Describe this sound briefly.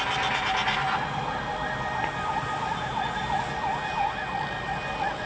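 Several fire truck sirens sounding together.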